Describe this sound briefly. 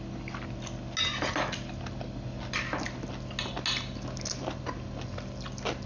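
Close-up eating sounds: crunchy bites and chewing of raw vegetables and fried chicken, with spoons clinking against plates.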